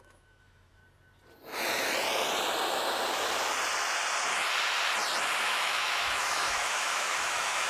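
Near quiet, then a loud, steady hissing rush starts abruptly about one and a half seconds in and keeps going, its tone shifting slightly now and then.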